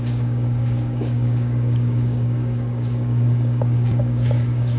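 A steady low hum, with a few faint small clicks and rattles from a baby gumming a plastic suction-cup spinner toy.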